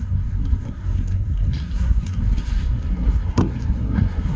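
Steady low rumble of wind and handling noise on a GoPro's microphone, with scattered faint clicks and one sharp knock about three and a half seconds in.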